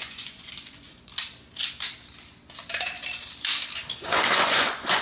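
Magformers magnetic plastic pieces clicking together and clacking against a tile floor in irregular single clicks, with a louder, denser stretch of rattling about four and a half seconds in.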